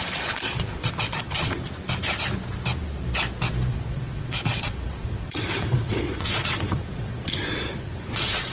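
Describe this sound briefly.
Pen writing on paper in a spiral notebook: irregular short scratchy strokes as words are written out by hand.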